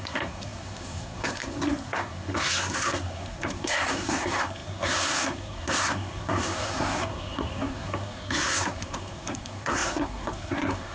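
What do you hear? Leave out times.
Wooden spatula stirring thick curry gravy in a non-stick pan.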